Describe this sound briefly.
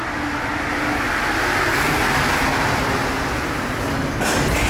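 Inside a light-rail tram car: a steady low rumble from the car.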